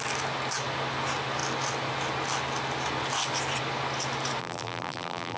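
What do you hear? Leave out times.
Hands handling and fitting small foam model-airplane parts at the tail: scattered light clicks and rustles over a steady low hum.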